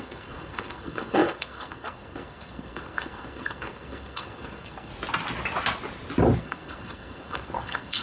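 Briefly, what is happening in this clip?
Close-miked biting and chewing of crispy fried corn hard-shell tacos.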